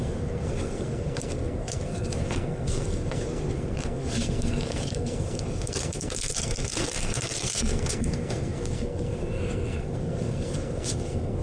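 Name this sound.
card pack wrapper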